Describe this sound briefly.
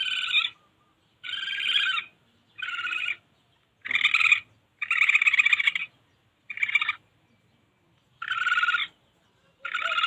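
Recorded calls of a civet, played as a lure.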